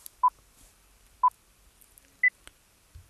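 Countdown timer beeps: two short mid-pitched beeps a second apart, then a higher final beep a second later, marking the end of a five-second answer countdown.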